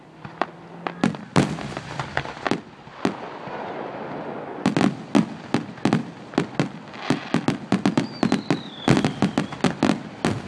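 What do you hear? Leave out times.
Aerial firework shells bursting in a finale.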